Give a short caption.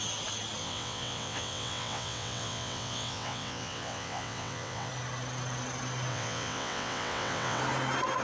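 FS Blast coaxial RC helicopter's electric motors and rotors whining high and wavering in pitch as it is flown.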